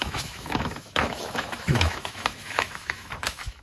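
Paper posters being handled and unfolded: irregular rustling and crinkling with small taps.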